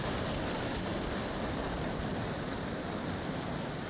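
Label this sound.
ocean waves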